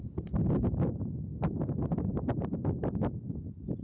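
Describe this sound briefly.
Wind buffeting the microphone: a loud, gusting rumble with constant flutter.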